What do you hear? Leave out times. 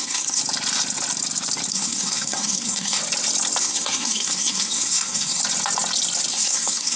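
Cleaver slicing soaked dried mushrooms on a wooden chopping block: occasional sharp knocks of the blade on the wood over a steady high hiss.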